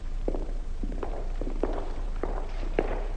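Footsteps of a man walking at an even pace, roughly one step every 0.6 seconds and growing a little louder, over a low steady hum.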